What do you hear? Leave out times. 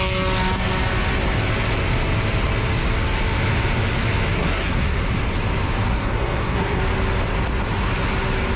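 Spec Miata race car's four-cylinder engine at racing speed, its pitch climbing through the revs and dropping back at each gear change, over a steady rush of wind and tyre noise.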